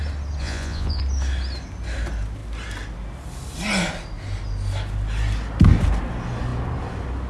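Heavy, laboured breathing of an athlete catching his breath mid-workout, a breath about every second, one of them a short groan. About six seconds in, a single sharp thud of a hex dumbbell against the rubber floor mat.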